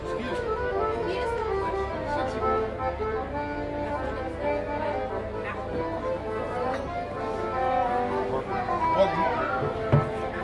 Draußen im Museumscafé gesessen. Ein Akkordeon spielt, Stimmen, Geschirr.
Sat outside in the museum café. An accordion plays, voices, dishes.
Cologne, Germany